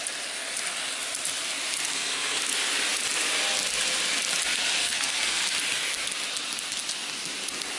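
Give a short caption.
N gauge model train running along the track.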